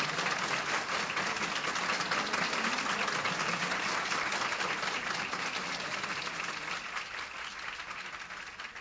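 Audience applauding after a piano recital, the clapping dying away over the last few seconds.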